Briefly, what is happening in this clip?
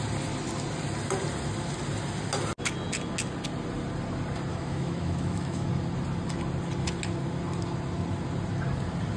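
Puchka puris frying in hot oil in a steel wok, a steady sizzle, with a few light clinks of a metal spoon against the pan.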